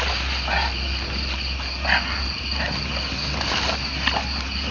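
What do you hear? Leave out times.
Night chorus of insects: a steady, rapidly pulsing high trill.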